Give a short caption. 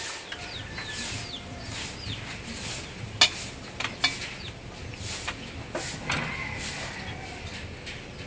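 Chopsticks rapidly tapping against a small ceramic bowl as eggs are beaten.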